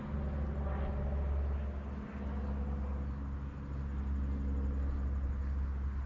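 A steady, low engine drone with a deep rumble underneath, with no sharp events.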